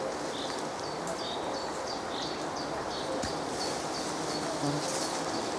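Flies buzzing in the open air while a small bird repeats short high notes, about two or three a second. One sharp click about three and a half seconds in.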